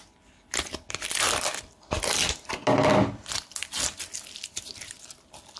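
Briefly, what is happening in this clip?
Slime being squished and mixed by hand, giving a run of crackling pops and squelches.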